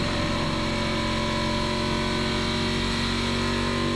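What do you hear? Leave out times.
A stock car's V8 engine running hard at high, steady revs, heard from inside the cockpit. Its revs dip briefly and climb back a few times as the throttle is eased and reapplied.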